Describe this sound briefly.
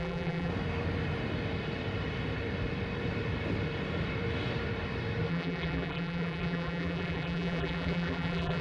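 060-EA electric locomotive train approaching.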